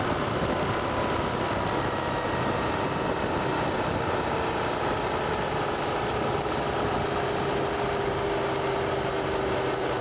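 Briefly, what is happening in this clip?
Motorcycle cruising at highway speed: a loud, steady rush of wind noise over the engine's drone.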